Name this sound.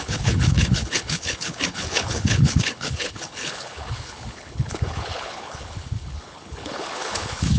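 hand saw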